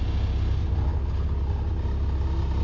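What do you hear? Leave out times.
Alexander Dennis Enviro400 double-decker diesel bus running and driving, heard from inside the passenger saloon: a steady low rumble, with the engine note rising and falling several times.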